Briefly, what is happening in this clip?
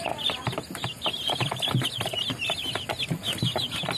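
Young native (nadan) chickens peeping and clucking continuously in quick, high chirps.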